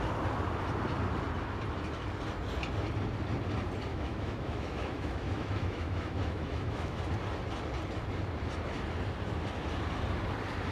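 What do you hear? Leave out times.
Log wagons of a freight train rolling past, with a steady rumble and clatter of wheels on the rails.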